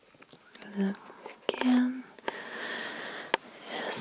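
Soft whispering voice between phrases: two brief murmured sounds about one and two seconds in, with a few faint clicks.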